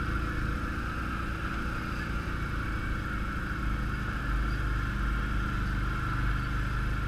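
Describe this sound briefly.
Off-road vehicle's engine running steadily at low speed on a rough trail, a low rumble with a steady high whine over it.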